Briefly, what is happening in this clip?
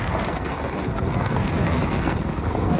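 Steady rushing road and wind noise from a car travelling at highway speed, with a heavy low rumble.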